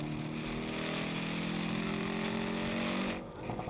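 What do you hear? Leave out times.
Car engine under hard acceleration, its pitch climbing steadily.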